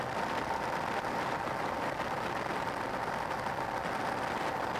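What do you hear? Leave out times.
Yamaha MT-09's three-cylinder engine running at a steady cruise, heard under a heavy, even rush of wind on the bike-mounted camera's microphone.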